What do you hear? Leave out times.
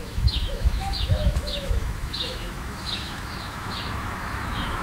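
Birdsong.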